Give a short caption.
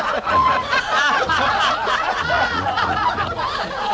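A group of men laughing and snickering together, many voices overlapping.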